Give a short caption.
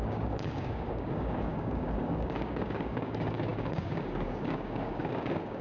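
Aerial fireworks display going off in a dense, continuous barrage: many sharp bangs and crackles at irregular intervals over a steady noise of further bursts.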